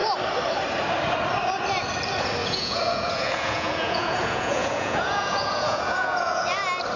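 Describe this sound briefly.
Basketball bouncing on a hardwood gym floor during play, with players' voices calling and talking throughout, echoing in the hall.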